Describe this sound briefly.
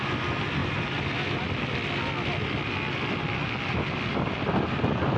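Wind buffeting the microphone and road noise from riding alongside racing horse-drawn tangas, with men shouting throughout.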